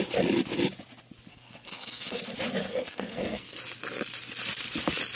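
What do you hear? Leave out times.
Bubble-wrap packaging crinkling and rustling as it is handled, with irregular knocks and scrapes from fumbling with the package and phone.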